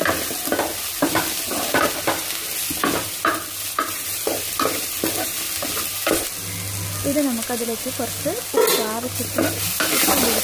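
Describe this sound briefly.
Wooden spatula scraping and knocking against a metal pan while sliced onions, tomatoes and green chillies are stirred, over a faint sizzle of frying.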